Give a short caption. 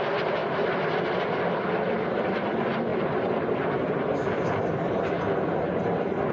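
Jet engines of the Frecce Tricolori's Aermacchi MB-339 display jets flying overhead, a loud continuous rumble that holds steady throughout, with voices in the background.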